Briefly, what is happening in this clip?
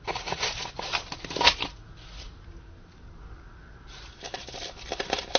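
Two Mongolian gerbils gnawing cardboard.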